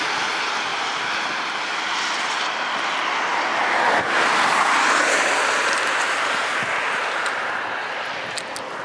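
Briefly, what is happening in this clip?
Vehicles passing close by on the road.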